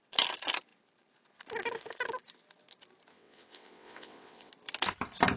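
Plastic outlet vent and flexible ducting being handled and pushed together by hand, in short bursts of scraping, rubbing and rustling with a quieter gap in the middle.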